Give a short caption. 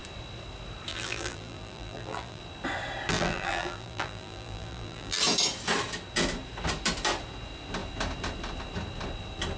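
Irregular clicks, taps and light clatter of a stainless steel tray and wire rack as a raw steak is handled and seasoned on it by hand.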